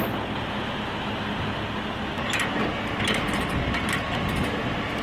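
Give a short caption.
A vehicle engine running steadily.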